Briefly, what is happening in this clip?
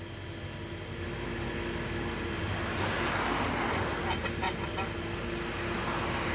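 Massenza MI3 drilling rig's engine and hydraulic power pack running steadily while casing is pulled from the borehole.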